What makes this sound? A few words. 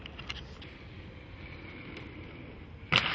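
inline skates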